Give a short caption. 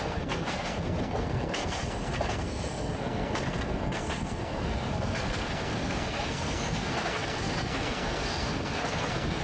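Passenger train running along the line, heard from the carriage window: a steady rush of wheels on rail and wind, with the clickety-clack of the wheels over rail joints.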